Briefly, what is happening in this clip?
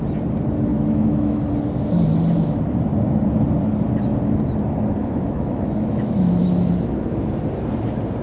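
Orange-and-white cat snoring loudly in its sleep.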